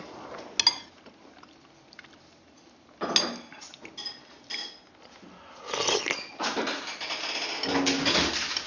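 Metal spoon clinking against a ceramic soup bowl and plates: a few separate sharp clinks with a short high ring, then a busier run of clatter and scraping in the last three seconds.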